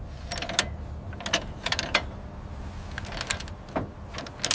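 Ratchet chain binder being worked tight on a log load's chains: irregular metallic clicks and clanks of the ratchet and chain, over a steady low rumble.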